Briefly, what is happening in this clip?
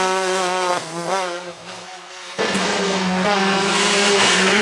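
Race cars coming through the bends one after another, their engines revving hard and rising in pitch through the gears, dropping back at each shift or lift-off.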